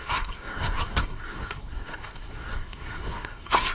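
Handling noises from electrical work: Romex cable rubbing and scraping as it is pulled through a hole in drywall, and a plastic electrical box being picked up. Scattered light clicks and knocks, with a louder rustle near the end.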